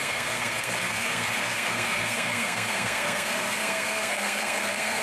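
Single-serve cup blender motor running steadily, blending a thick mix of banana, sunflower seeds and oats.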